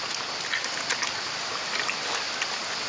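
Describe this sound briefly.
Steady water-like trickling with many small clicks and a few short chirps scattered through it.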